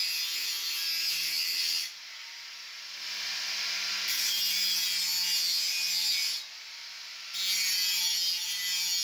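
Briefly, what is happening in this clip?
Hand-held electric angle grinder switched on and run against a metal hoe blade, its disc shrieking on the steel over a steady motor hum.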